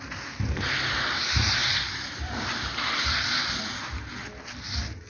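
Drying palay grains being stirred across a net, the grains sliding with a dry hissing rustle in two long passes. Footsteps thud underneath.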